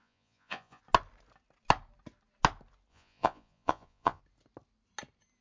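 Wooden mallet knocking on the back of a splitting blade set on the end of a log, riving off a thin wooden roof shingle (hardama): about ten sharp knocks, roughly two a second, the last few weaker.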